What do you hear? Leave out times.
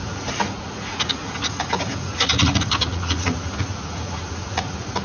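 Computer keyboard and mouse clicks.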